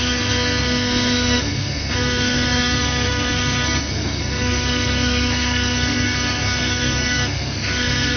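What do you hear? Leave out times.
Small high-speed electric rotary tool running with a steady whine, grinding away metal on a knife-handle band.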